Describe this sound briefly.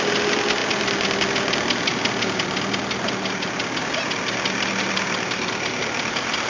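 An engine running steadily, with a fast, even knocking and a low hum, fading gradually in the last part.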